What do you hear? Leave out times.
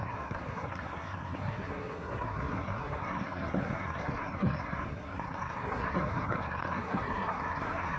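Scania truck's diesel engine running steadily as the loaded truck pushes slowly through broken river ice.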